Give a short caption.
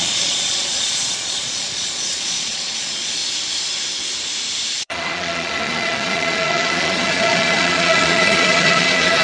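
An electric train rolls into a station. After an abrupt cut, a Siemens Vectron electric locomotive hauling hopper wagons passes along the platform.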